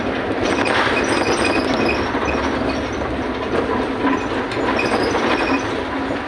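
Inside a Mercedes-Benz Citaro O530 city bus on the move: engine and road noise with steady rattling and clinking from the cabin fittings. The rattling is the sign of a worn, neglected bus nearly 15 years old that shakes all over.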